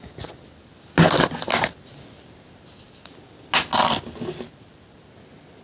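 Clear plastic wrapping crinkling as it is handled, in two short bursts: one about a second in, another around three and a half seconds in.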